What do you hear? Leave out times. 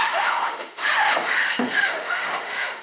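Resin-wet fibreglass cloth being scrubbed and pressed into a wing mould with a brush and gloved hand during a wet layup.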